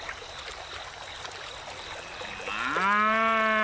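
A cow mooing once: a single call that rises in pitch, holds steady, and stops abruptly.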